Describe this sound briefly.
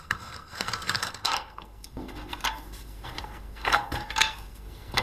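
Bolts being unscrewed from a Yamaha Ténéré 700's plastic stock rear fender with a metal T-handle socket wrench: a run of irregular clicks, clinks and knocks as the tool and fender are handled.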